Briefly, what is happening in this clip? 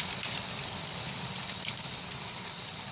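Wood fire burning, with irregular sharp crackles and pops from the split logs over a steady low rush of flames.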